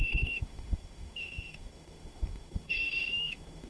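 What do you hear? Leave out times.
Bald eagle calling.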